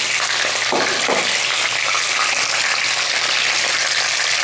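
Chicken pieces sizzling steadily as they brown in hot oil in a frying pan, with two sharp knocks of wooden spatulas against the pan about a second in.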